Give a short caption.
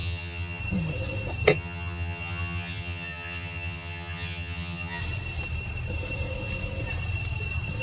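Steady, high-pitched insect chorus of several unbroken tones, over a low steady rumble.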